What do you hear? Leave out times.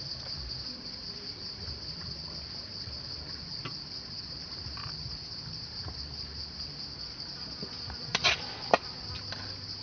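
Insects buzzing in a steady high-pitched chorus throughout.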